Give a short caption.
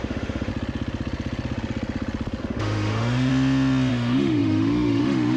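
Husqvarna enduro motorcycle engine heard from on the bike, running at low revs over rough forest trail with the throttle blipped repeatedly.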